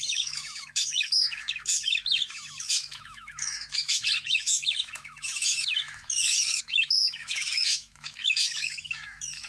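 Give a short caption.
Budgerigars chattering: a dense, continuous stream of short chirps, warbles and squawks with no pauses.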